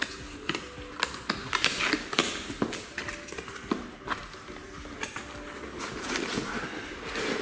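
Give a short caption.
Cardboard box being opened by hand: flaps pulled open and the inner cardboard packing handled, giving irregular sharp clicks, crackles and rustling.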